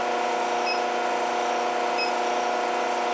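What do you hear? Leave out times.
LH-15a induction heater running under load while heating steel tong jaws in a 1.5-inch copper coil: a steady multi-tone hum.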